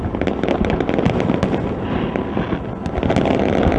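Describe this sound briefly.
Aerial fireworks going off in a dense, continuous crackle of many small pops and bangs.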